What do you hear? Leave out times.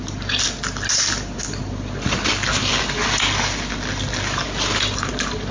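Close-up eating sounds of a person eating seafood instant noodle soup.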